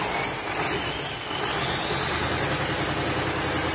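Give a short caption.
Iveco Turbostar V8 turbodiesel engine, out of the truck on a workshop test stand, running at idle.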